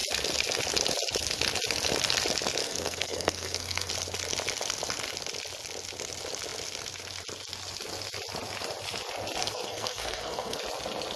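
Steady rain falling, an even hiss that slowly grows quieter.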